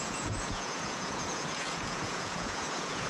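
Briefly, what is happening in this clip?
Forest insects chirping in quick, high, repeated pulses over a steady hiss.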